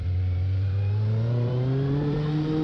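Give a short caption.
Kawasaki Z750's inline-four engine running through a carbon exhaust with the dB killer removed, heard from on the bike while riding. The engine note climbs and falls again and again as the throttle opens and closes through the bends.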